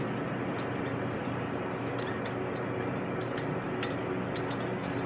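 Scattered light metallic clicks and ticks as a wheel lock key is fitted over a tuner wheel lock and the lock is turned onto the stud by hand, over a steady low background hum.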